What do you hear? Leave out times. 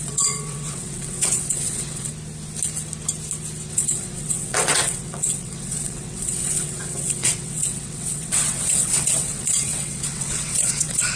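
Metal fork mashing boiled potatoes in a glass bowl, clinking and tapping against the glass many times.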